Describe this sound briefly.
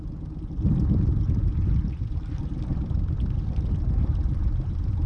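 Wind buffeting the microphone.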